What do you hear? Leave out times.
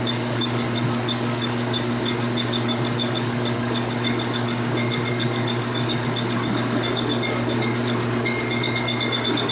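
Kenmore 60 Series top-loading washer in its spin cycle.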